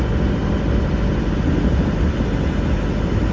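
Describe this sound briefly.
Genie S65 telescopic boom lift's engine running steadily while its hydraulics raise the boom.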